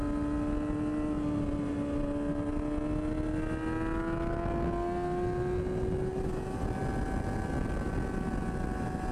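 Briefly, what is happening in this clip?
Yamaha R6 inline-four sport bike engine heard onboard at track speed over a steady rush of wind.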